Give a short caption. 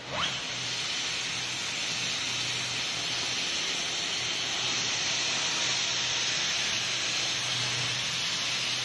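Hot air welding machine running on PVC fabric: a steady rushing hiss of the hot air blower.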